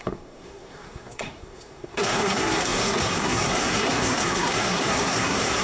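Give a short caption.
Scattered clicks and knocks of metal parts being handled.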